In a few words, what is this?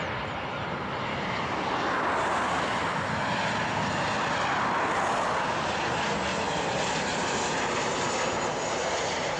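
jet airliner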